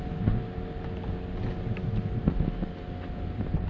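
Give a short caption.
Wind buffeting the microphone over water lapping against a plastic pedal kayak's hull.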